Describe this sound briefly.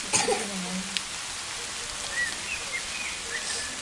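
Steady rain falling, an even hiss throughout.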